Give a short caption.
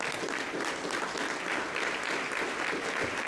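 A large audience applauding steadily, a dense mass of clapping with sharp single claps close by standing out.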